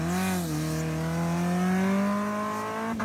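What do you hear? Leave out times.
Suzuki Jimny's engine revving hard while bogged in a mud hole, the revs rising and falling several times.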